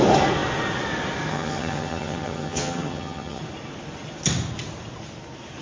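A sudden rush of seed pouring into a batch seed treater, loudest at the start and tailing off over a few seconds, with two sharp knocks along the way.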